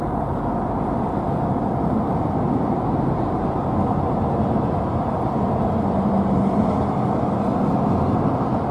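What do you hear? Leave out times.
Steady low rumble of distant motor traffic.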